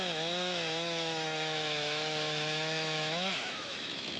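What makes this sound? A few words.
chainsaw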